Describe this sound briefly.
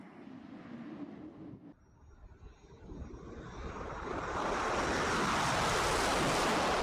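Boeing 737 MAX 8 jet on final approach, its CFM LEAP-1B engines building with a whining hum as it flies low overhead with landing gear down.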